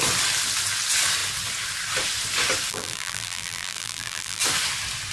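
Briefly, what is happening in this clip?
Mutton liver, onion and green bell pepper sizzling in oil in a stainless steel wok while a silicone spatula stirs and scrapes through them, with a few sharp knocks of the spatula against the pan.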